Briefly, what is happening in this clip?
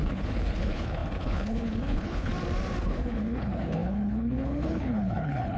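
A drift car's engine revving hard, its pitch climbing and dropping again and again as the throttle is worked, with tyres squealing and skidding.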